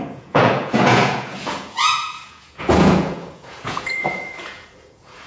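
A string of knocks and bumps from things being handled and set down around a table, with a short squeak about one and a half seconds in and the sharpest knock about a second later.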